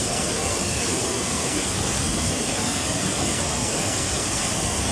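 Water pouring over a stepped river weir: a steady, unbroken rush of falling white water.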